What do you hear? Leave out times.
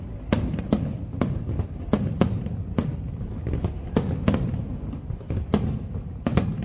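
Aerial fireworks display.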